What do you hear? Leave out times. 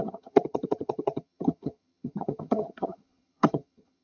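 Typing on a computer keyboard.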